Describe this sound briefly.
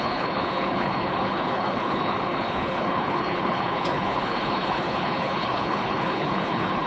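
Boeing 767-300ER's General Electric CF6 jet engines running at low power as the airliner moves off on the taxiway: a steady rush of noise with a thin, high fan whine.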